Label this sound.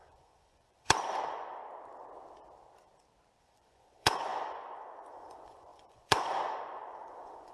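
pistol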